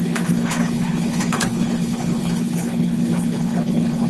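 Steady low hum of equipment, with a few faint ticks and crinkles from the adhesive tape being handled around the umbilical catheters.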